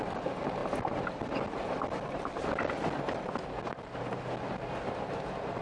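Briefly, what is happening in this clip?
4x4 vehicle driving up a rough gravel mountain road: a steady engine and tyre drone with scattered clicks and knocks from stones and rattles.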